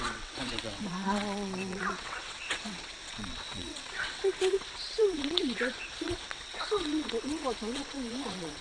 Night walk in the mountain, Frog sounds, Firefly